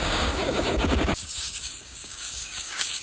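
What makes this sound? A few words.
scrub brush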